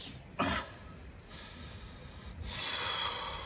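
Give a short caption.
A man breathing out heavily.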